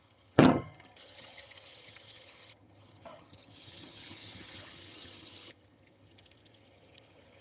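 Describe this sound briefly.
Prawns and other seafood sizzling on a hot steel griddle plate over charcoal, in short stretches that start and stop abruptly.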